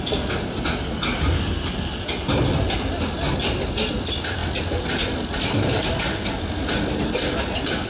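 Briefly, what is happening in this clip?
Construction-site clatter.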